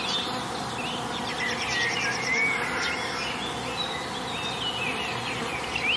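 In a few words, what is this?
birds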